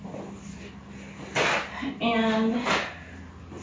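A woman's voice, two short spoken bursts about halfway through, over a steady low hum; the first second and a half is quiet.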